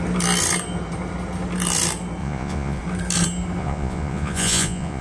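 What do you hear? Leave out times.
Range Road RR5055 band sawmill blade sharpener running: a steady motor hum.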